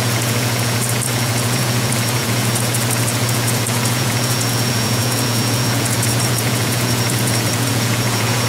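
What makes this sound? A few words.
hum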